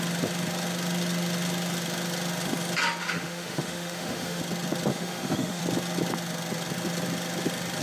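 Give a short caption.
An engine running steadily at an even low pitch.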